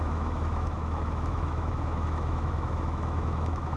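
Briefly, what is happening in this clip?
Cessna 152's four-cylinder Lycoming engine and propeller running at low power while taxiing, heard from inside the cabin as a steady low drone.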